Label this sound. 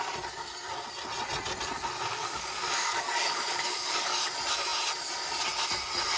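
steam cleaner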